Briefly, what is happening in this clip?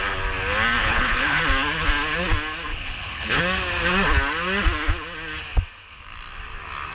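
Yamaha YZ250 two-stroke motocross engine under race throttle, its pitch rising and falling again and again through gear changes.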